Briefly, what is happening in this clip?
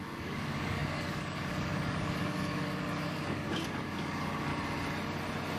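Diesel engine of a large tracked hydraulic excavator working steadily, its pitch shifting as the arm and grapple move. A few sharp knocks and cracks come from debris and wood being broken up by the demolition grapple.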